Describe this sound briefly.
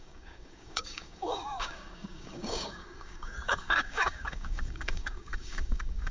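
Wind rumbling on a phone's microphone.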